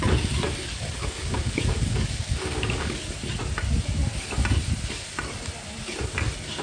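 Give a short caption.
Steel spoon scraping and clinking against a metal kadhai as diced potatoes, onions and tomatoes are stirred, with the vegetables sizzling in hot oil under the repeated clinks.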